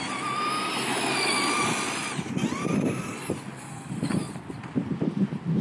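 Traxxas Monster Mutt electric RC monster truck passing close by at speed, its motor whining and then fading away about two and a half seconds in. Irregular low thumps and rustles follow.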